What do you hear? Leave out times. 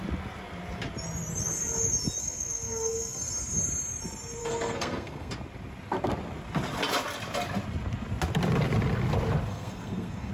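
Split-body rear-loader garbage truck running, its brakes squealing high as it pulls up.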